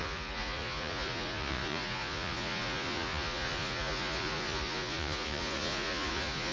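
N-scale model trains running on the layout: a steady hiss of small wheels rolling on the rails, with a low hum underneath.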